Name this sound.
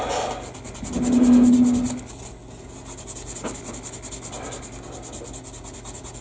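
sanding stick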